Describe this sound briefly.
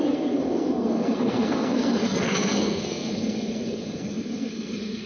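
Radio-controlled truck driving through snow: its motor and drivetrain whine rising and falling with the throttle over the crunch and churn of the tyres. The sound changes abruptly several times.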